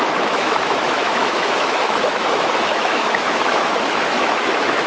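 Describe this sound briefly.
Shallow rocky stream running over stones, a steady, even rush of water.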